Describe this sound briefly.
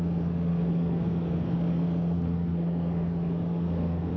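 Cabin drone of a Bombardier Dash 8 Q400 turboprop in flight on approach: its Pratt & Whitney PW150A engines and six-bladed propellers make a steady low hum with one strong constant tone over the rush of airflow, heard from a window seat beside the engine.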